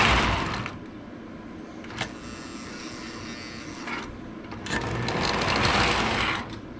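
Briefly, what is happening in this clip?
Lionel 671 Turbine O-gauge model steam locomotive running on three-rail track, a steady motor-and-wheel rush.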